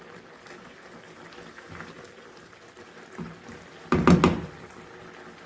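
Minced meat and tomato mixture bubbling in a non-stick frying pan, with a spatula stirring through it. About four seconds in there is a short loud knock, with a couple of fainter knocks before it.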